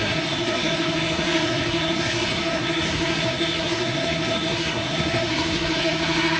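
Holzmann HOB 400V's open, grease-packed gearbox running steadily: a constant machine hum with several steady tones. The gearbox is the one with the fault.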